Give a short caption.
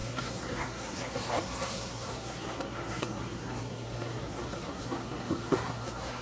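German shepherd puppies playing tug-of-war over a toy, giving short yips and whines at irregular moments.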